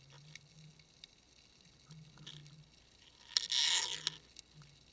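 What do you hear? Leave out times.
Sharp clicks, knocks and scrapes on an underwater fishing camera's housing as a blue swimmer crab grabs and handles it.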